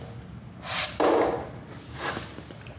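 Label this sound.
knock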